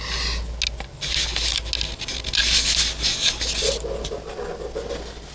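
Handling noise: scratchy rustling with several sharp clicks, as the sheet of paper and the camera are moved about, over a steady low hum; a softer murmur follows in the last couple of seconds.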